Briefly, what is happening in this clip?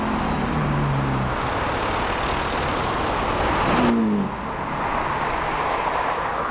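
Supercar engines passing and accelerating in city traffic, with engine notes rising and falling with the revs.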